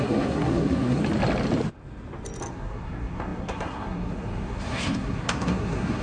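Sound-designed machine noises: a dense mechanical rush that cuts off suddenly about one and a half seconds in, then quieter clicks and clinks of small moving parts.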